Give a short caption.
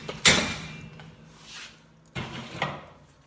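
Hammer blows on steel.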